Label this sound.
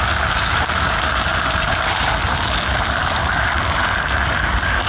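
frying bacon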